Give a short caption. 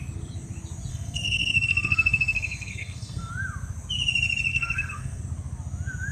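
Birds calling outdoors.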